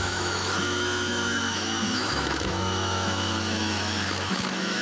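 Cordless drill spinning a step drill bit through wooden wall planking. The motor's whine rises in pitch about a second in and drops back about two seconds in.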